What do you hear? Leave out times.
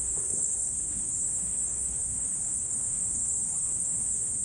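Dense, steady chorus of insects shrilling: a high-pitched, continuous sound with no pauses.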